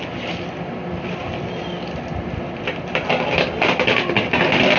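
Box cutter slicing open bubble wrap: a click near the start, then from about three seconds in a dense run of plastic crackling and crinkling as the wrap is cut, over a steady room hum.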